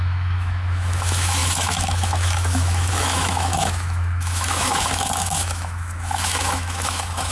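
Hand-held berry picker with a comb of tines raked through blueberry bushes: an irregular rustling, scratchy crackle of leaves and stems being combed, starting about a second in, over a steady low hum.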